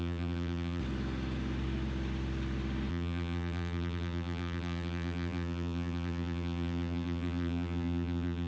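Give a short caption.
Compact tractor diesel engine running steadily at working speed.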